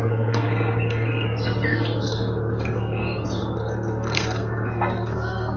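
Small birds chirping, a quick run of short chirps in the first half, over a steady low hum, with a few scattered light clicks.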